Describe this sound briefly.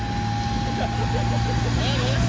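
Diesel engine of a lifted off-road wrecker truck running hard under heavy load as it pulls against another vehicle on a strap.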